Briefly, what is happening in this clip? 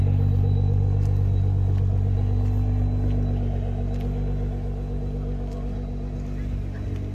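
Nissan GT-R R35's twin-turbo V6 idling steadily, a deep, even engine note.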